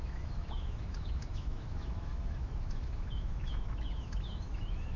wetlands near Bargedzino village - wetlands ambience
ambience at the wetlands and peatbogs near Bargedzino village. (roland r-07)